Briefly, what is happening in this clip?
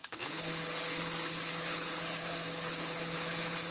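Cuisinart SmartPower Duet countertop blender motor running loud and steady, blending frozen strawberries and ice into a shake.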